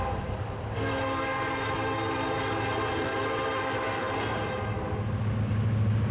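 Union Pacific freight locomotive's multi-chime air horn sounding at a grade crossing: a short blast, then a long one that ends about four and a half seconds in. The locomotives' diesel engines then run louder as the train draws near.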